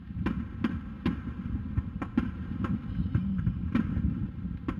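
Distant aerial fireworks shells bursting: a string of sharp bangs at irregular intervals, roughly every half second to a second, over a steady low rumble.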